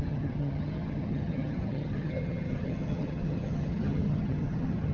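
Steady low background rumble of outdoor ambience, with no distinct event standing out above it.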